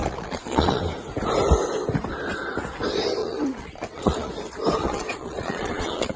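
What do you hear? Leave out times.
A dog whining softly in short, repeated bouts, with footsteps on a dirt trail.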